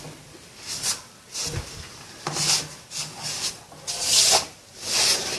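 A hand wiping and scraping caked mud and grit off the inside of a washing machine's metal outer tub, in short rasping strokes about once a second.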